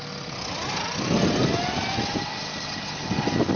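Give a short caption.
Renault Ares 550RX tractor's diesel engine running as it is driven, its pitch rising and falling as it speeds up and eases off.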